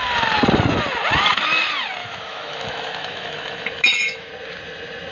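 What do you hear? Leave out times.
Hand-held electric drill with a twist bit boring through steel angle iron.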